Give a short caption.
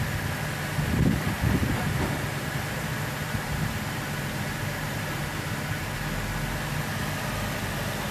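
Holden Commodore LY7 3.6-litre V6 idling steadily.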